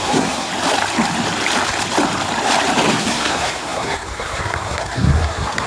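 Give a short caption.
Water sloshing and swishing in uneven surges as a horse wades chest-deep through a pond.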